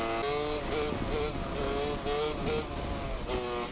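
KTM 65 two-stroke single-cylinder engine revving high on the move. Its pitch dips briefly and climbs again several times, over wind noise on the microphone.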